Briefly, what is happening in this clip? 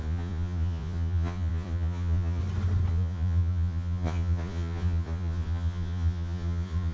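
Freight train of loaded covered hopper cars rolling past, with steel wheels clacking over rail joints against a steady low rumble.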